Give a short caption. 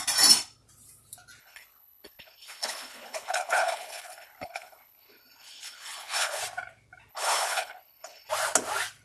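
Diced onion being shaken and knocked off a flexible plastic cutting mat into a stainless steel skillet.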